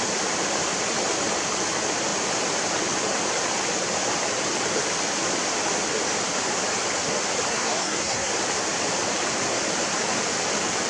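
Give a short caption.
Mountain stream rushing over rocks and small cascades, a steady, unbroken sound of flowing water.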